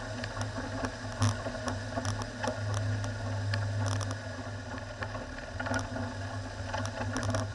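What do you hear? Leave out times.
Four-wheel-drive vehicle's engine running steadily at low speed with a constant drone, under continual rattles and clicks as it jolts over a rough, stony gravel track.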